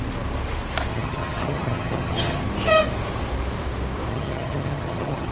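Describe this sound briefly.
Caterpillar C13 ACERT diesel engine of a NABI 416.15 transit bus running with a steady low rumble, heard from the rear seat inside the bus.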